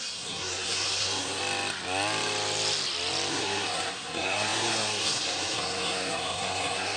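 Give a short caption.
Grass trimmer cutting grass.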